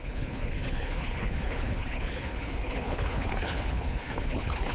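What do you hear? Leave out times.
Riding a Specialized Stumpjumper mountain bike down a dirt trail: wind rushes over the microphone and the tyres roll on dirt. The bike rattles throughout, with frequent sharp knocks and clacks from the frame and chain over rough ground.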